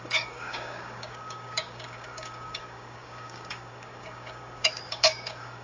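A few light metallic clicks and taps of a bolt and washers being handled, two close together near the end, over a faint steady low hum.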